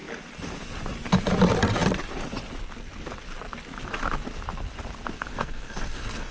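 Mountain bike riding down a rough, stony trail: tyres running over loose stones and the bike rattling and knocking, with a louder burst of knocks about one and a half seconds in.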